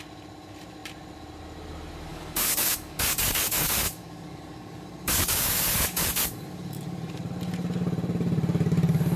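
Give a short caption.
Compressed-air blow gun blasting a cleaned motorcycle carburetor and its float bowl dry.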